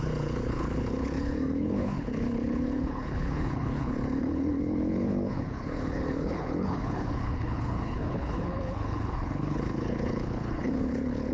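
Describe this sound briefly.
KTM 350 XC-F's four-stroke single-cylinder dirt bike engine heard from the rider's seat, revs rising and falling again and again as the bike is ridden along a rough dirt trail.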